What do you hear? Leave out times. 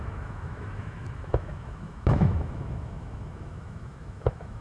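Aerial firework shells bursting.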